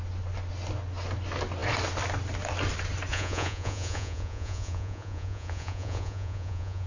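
Low steady electrical hum of room tone, with a handful of soft rustles and clicks between about a half and four and a half seconds in, like paper or desk handling noise.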